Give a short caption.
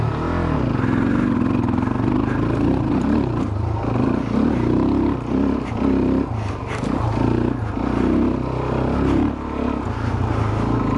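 Suzuki DR-Z400SM's single-cylinder four-stroke engine running under a rider, its pitch rising and falling as the throttle opens and closes. Frequent short knocks and rattles come from the bike over rough ground.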